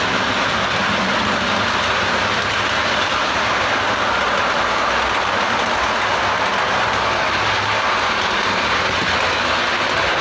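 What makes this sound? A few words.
model train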